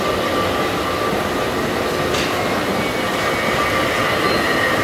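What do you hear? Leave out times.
Steady mechanical hum and rumble of a moving escalator, with the constant background noise of a large terminal hall.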